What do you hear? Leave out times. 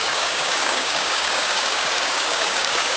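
Shallow river running fast over rocks, a steady rush of water, with a few sharp knocks of river stones being set in place.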